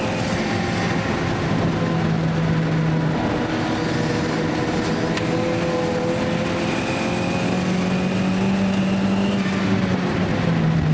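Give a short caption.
Nissan Gazelle's turbocharged CA20DET four-cylinder, heard from inside the cabin at racing speed.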